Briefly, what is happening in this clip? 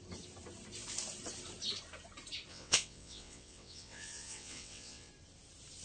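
Leaves and branches rustling as leafy plants are pulled and handled. Three sharp clicks.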